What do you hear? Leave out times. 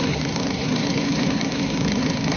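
Pressure washer engine running steadily while a rotary surface cleaner hisses as it jets water over concrete.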